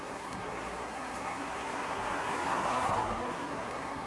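A car passing on a wet road, its tyre hiss swelling to a peak about three seconds in and then fading.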